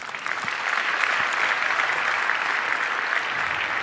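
Audience applauding in a large hall, the clapping swelling up over the first half second and then holding steady.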